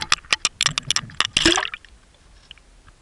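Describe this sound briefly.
Underwater camera's own audio under water.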